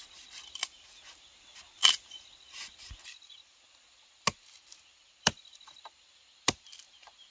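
Machete chopping into a green banana bunch's stalk: sharp separate chops, the loudest about one and a half seconds in, then three more about a second apart.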